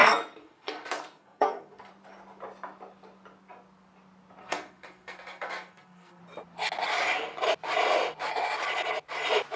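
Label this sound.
hand file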